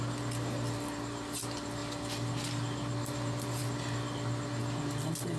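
Small knife and fingers peeling garlic cloves: scattered, irregular crisp clicks and snips of the blade and papery skins, over a steady low hum.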